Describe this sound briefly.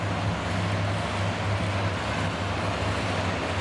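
A modified pulling tractor's supercharged engines idle at the line.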